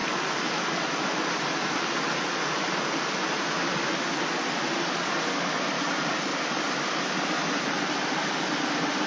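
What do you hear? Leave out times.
Steady rush of a small brook waterfall spilling over rock into a pool.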